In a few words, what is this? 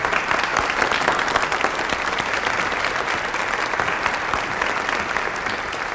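applause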